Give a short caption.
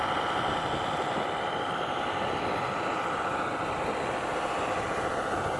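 Radio-controlled model heavy truck running, with a steady engine-like drone whose pitch rises and falls.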